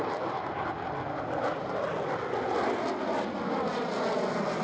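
F-35A fighter jet making a fast pass into a tactical pitch, its Pratt & Whitney F135 turbofan a loud rushing jet noise. Bands in the noise sweep down in pitch as it goes by, and it grows louder near the end.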